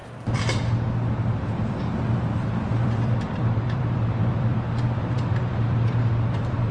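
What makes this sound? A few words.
machine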